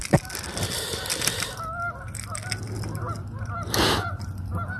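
Geese honking, a string of short faint calls repeating from about two seconds in. A brief noise about four seconds in.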